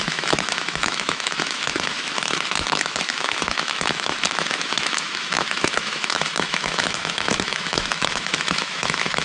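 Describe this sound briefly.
Rain pattering on tent fabric, heard from inside the tent as dense, irregular taps.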